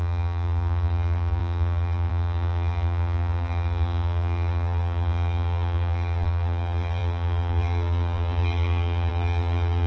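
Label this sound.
train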